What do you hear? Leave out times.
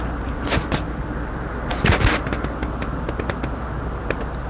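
Computer keyboard keys being tapped.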